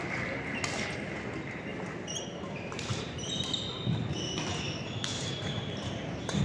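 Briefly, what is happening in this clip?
Badminton doubles play on an indoor court.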